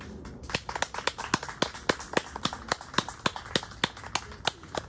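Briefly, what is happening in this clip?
Applause from a small audience.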